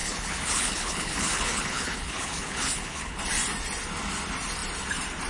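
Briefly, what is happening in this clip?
Freight train of open wagons rolling past, a steady rumble with irregular clicks from the wheels over rail joints.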